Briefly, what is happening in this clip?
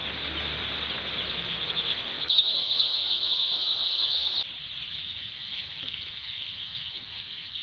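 A large flock of young chicks peeping continuously in a dense, high-pitched chorus. It cuts off and restarts at a different level several times.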